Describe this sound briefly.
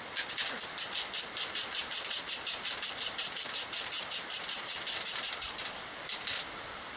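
Hand socket ratchet clicking in three long, rapid runs as bolts are wound out of the alternator and water pump mounts of an LS V8, with a few sharp metal clinks of tools between the runs.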